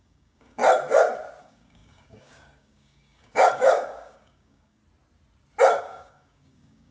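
Golden retriever barking loudly: two quick barks, a pause, two more, then a single bark.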